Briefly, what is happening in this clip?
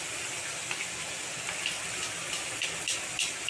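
Chopped onions frying in hot mustard oil in a kadai.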